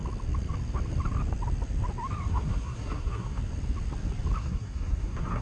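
Wind buffeting the microphone of a handlebar-mounted action camera on a moving bicycle, a steady low rumble, with many short high squeaks scattered through it.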